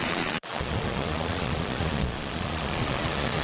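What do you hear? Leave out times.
A flooded, muddy mountain stream rushing in spate: a dense, steady noise of fast water.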